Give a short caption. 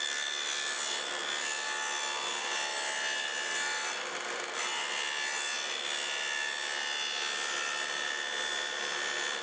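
A woodworking power tool running without a break and cutting wood, with a steady motor whine under the cutting noise.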